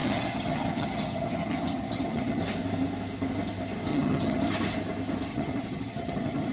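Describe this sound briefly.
A motor running steadily with a low, even drone.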